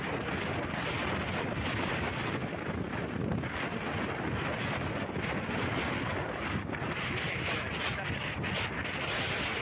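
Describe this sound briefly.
Steady wind rushing over the microphone of a moving motorbike, loud and even throughout.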